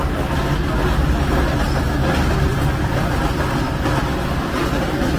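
A steady low mechanical rumble.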